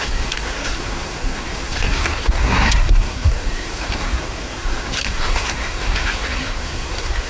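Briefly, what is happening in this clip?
Small waves lapping and splashing against the hull of a drifting outrigger fishing boat, with wind rumbling on the microphone.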